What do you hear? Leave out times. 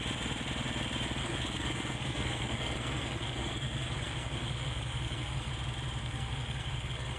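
Woodland Mills HM126 portable bandsaw mill cutting through a pine log, its small gas engine running steadily under load with the blade sawing through the wood.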